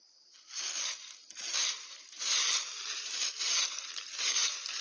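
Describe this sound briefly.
Dry fallen leaves on the forest floor crunching and rustling in a run of irregular crunches.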